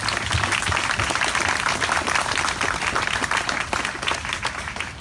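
A small crowd applauding, many hands clapping at once, tapering off near the end.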